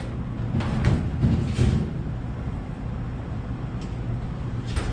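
Knocks and clunks of a cut-down sheet-steel truck toolbox being handled and lifted, with a loud bang near the end as it strikes something, over a steady low hum.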